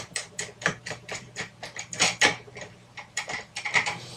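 A run of small, irregular clicks and ticks, several a second, as a fastener holding the amplifier's front panel is unscrewed by hand.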